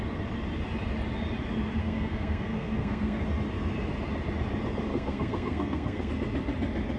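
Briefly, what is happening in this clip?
Double-stack intermodal well cars of a freight train rolling past: a steady, loud rolling noise of steel wheels on rail. A heavier low rumble.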